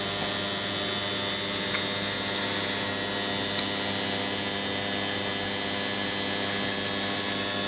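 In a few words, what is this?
mains hum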